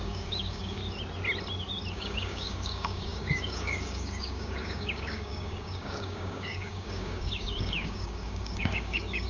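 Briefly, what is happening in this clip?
Honeybees buzzing around an opened hive during an inspection: a steady hum of many bees.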